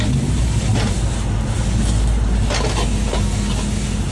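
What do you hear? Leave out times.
Metal spatula repeatedly scraping and knocking against a wok as rice noodles are stir-fried, with oily sizzling over a steady low rumble.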